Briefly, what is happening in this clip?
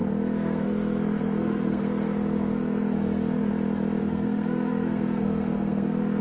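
Motorcycle engine running at steady revs.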